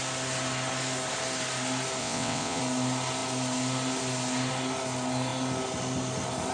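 Orbital sander with dust-extraction hose running steadily as it is worked over body filler on a car door, smoothing the filled dent. A constant motor hum with a steady suction hiss.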